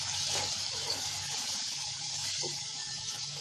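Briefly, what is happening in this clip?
Tomato, onion and spice masala sizzling in hot oil in a metal wok while a metal spatula stirs it, with a few sharp scrapes and taps of the spatula against the pan.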